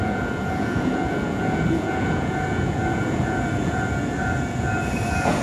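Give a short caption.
Keisei 3000 series electric train dying away after pulling out of the station: its loud running noise just before fades to a steady rumble, with a thin steady whine over it.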